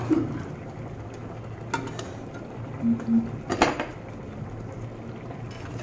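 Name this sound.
spatula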